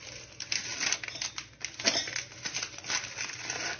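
Plastic biscuit wrapper crinkling as chocolate-chip biscuits are taken out and set with light, irregular clicks into a stainless-steel mixer-grinder jar.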